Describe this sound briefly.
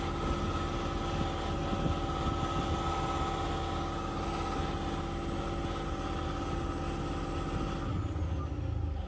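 Heavy diesel engine running steadily with a low hum.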